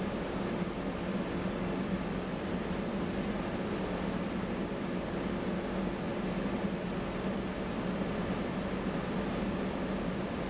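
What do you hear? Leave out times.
Cabin noise inside a 1998 Nova Bus RTS-06 diesel city bus: a steady low engine hum over a broad road-and-engine noise.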